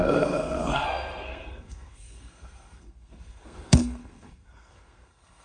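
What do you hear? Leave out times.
A spirit level being handled.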